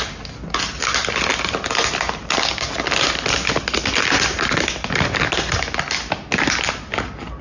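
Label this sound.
plastic bag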